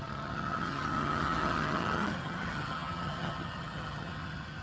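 Motorcycle engine revving up as the bike pulls away and accelerates, its pitch rising for about two seconds and then dropping back and running steadier. A short knock about three and a half seconds in, and a few short high beeps at the very end.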